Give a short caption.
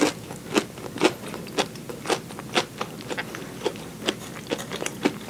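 Close-miked eating of crispy fried chicken drumettes.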